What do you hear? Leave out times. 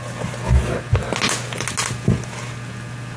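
Fluffy slime being squished and pulled apart in the hands: a few soft thumps.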